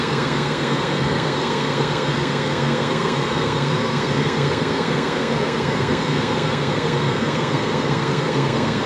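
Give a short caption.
Electric kettle heating toward the boil, a steady hiss with a low hum, together with the small cooling fan in the temperature-controller box.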